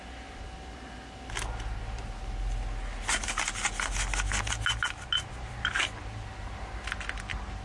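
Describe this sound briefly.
Hands preparing food in a small kitchen.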